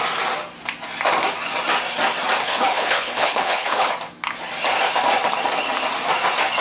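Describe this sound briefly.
Small battery-powered RC stunt car's electric motors whirring as it spins and tumbles on a hard floor, its plastic wheels and body clattering. It runs in three spells.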